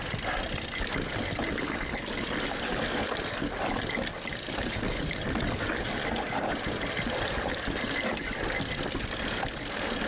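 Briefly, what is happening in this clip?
Mountain bike being ridden over rough trail: a continuous rumble and rattle of tyres and bike over dirt and roots.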